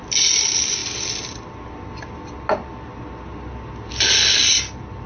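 Green coffee beans poured into the hopper of a Roast Rite RM-800 moisture and density meter, a rushing rattle lasting about a second. A single sharp click about two and a half seconds in, then a second, shorter rush of beans as the hopper empties into the meter's measuring cell.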